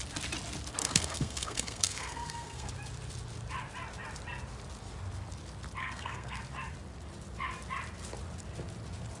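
A dog yipping in four short bursts of quick, high yips, a couple of seconds apart. A few sharp clicks come about a second in.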